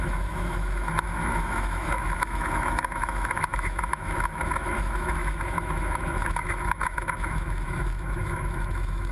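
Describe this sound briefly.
Side-by-side UTV engine running steadily as it drives along a rough dirt trail, with wind buffeting the microphone.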